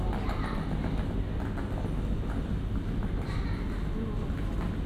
waiting for the train after a night in Erlangen... next stop Berlin...